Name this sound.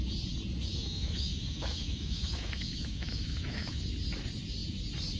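insects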